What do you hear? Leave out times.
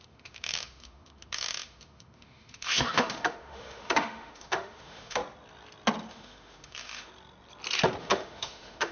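Small plastic clicks as Beyblade Burst tops are fitted to their launchers.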